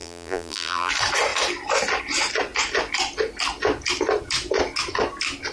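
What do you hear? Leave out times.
Chewing and lip-smacking while eating rice and egg curry by hand: quick runs of soft, wet mouth clicks with short pauses between them.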